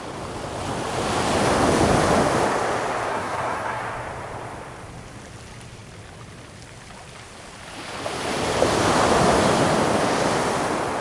豐原里, Taitung City - Waves
Waves, Very hot weather
Zoom H2n MS+XY